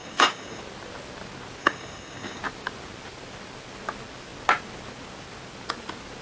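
Snap-on plastic back cover of a Samsung Galaxy Note 3 Neo being pried off with a fingernail. Its clips pop free in a series of sharp, irregular clicks, the loudest about half a second in and another strong one about four and a half seconds in.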